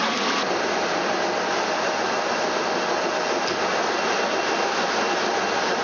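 Loud, steady machinery noise with a clattering texture.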